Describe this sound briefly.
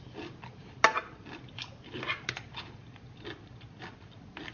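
Close-up chewing and crunching of a pickle eaten with hot Cheetos and ranch: irregular crisp crunches.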